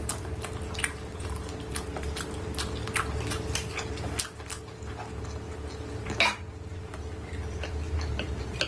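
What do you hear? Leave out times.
Close-up eating sounds: wet chewing and mouth clicks as spicy boneless chicken feet and dumplings are eaten, with chopsticks and a wooden spoon tapping and scraping a glass plate, over a steady low hum.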